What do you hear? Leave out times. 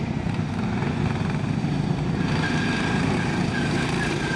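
Several racing lawn mowers' Briggs & Stratton engines running hard together, their pitch rising and falling as the mowers accelerate and pass.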